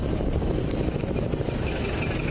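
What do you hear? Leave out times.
Vespa 125 scooter running along the road, its engine mixed with dense, steady wind and road noise.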